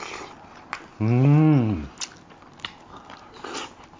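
Crunchy bites and chewing of a fried Korean corn dog, with a few sharp crunches scattered through. About a second in, a loud hummed "mmm" of enjoyment rises and then falls in pitch.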